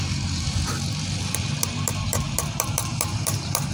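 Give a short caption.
Claw hammer tapping a metal bolt into a grey slab.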